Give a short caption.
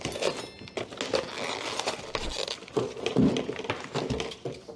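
A cardboard filament box being opened by hand.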